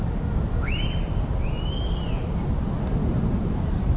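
Wind rumbling on the microphone, with two brief high-pitched calls about one and two seconds in.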